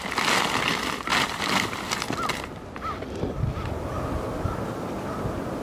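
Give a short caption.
Black plastic tarp crinkling and rustling in irregular bursts as it is handled and pulled over a compost pile.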